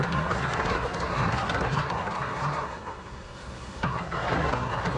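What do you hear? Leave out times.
Cat 335 excavator's diesel engine and hydraulics working under load.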